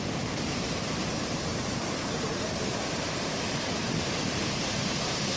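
Heavy sea surf breaking and washing up the beach: a steady, loud rush of waves.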